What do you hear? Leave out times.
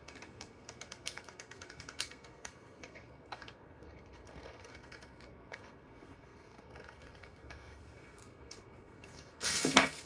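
Light clicks and taps of a hot glue gun and foam board being handled.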